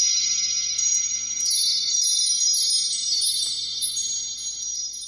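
A shimmering run of high chime tones, with fresh strikes every half second or so over a ringing wash, dying away near the end.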